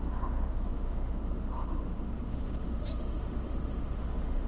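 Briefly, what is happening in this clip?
Ford F-150 Raptor pickup idling at a standstill, a steady low engine rumble heard from inside the cab, with faint voices in the background.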